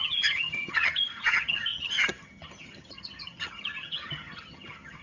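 Many short bird chirps and gliding calls, busiest in the first half and sparser toward the end, with a few sharp knocks in between.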